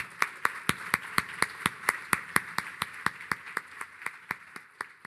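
Audience applauding, with one set of sharp claps close by standing out at about four a second; the applause fades away near the end.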